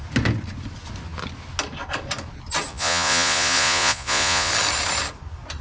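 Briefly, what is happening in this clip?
Tool clicks and metal knocks while fitting the panhard rod's bolts.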